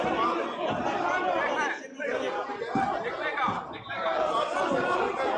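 Many people talking at once in a large hall: overlapping chatter of a crowd of legislators, with a brief lull about two seconds in.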